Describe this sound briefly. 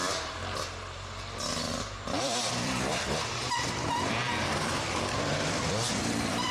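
Enduro dirt bike engines revving as several bikes ride past one after another, the engine pitch rising and falling again and again with throttle and gear changes.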